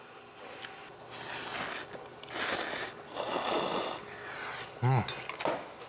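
Ramen noodles slurped from a bowl in three long, hissy sucking pulls. Near the end comes a brief vocal hum and a light click.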